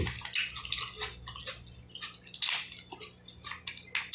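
Close-up eating sounds: irregular wet clicks and crackles of chewing and picking at boiled blue crab, with a few sharper cracks about halfway through and near the end.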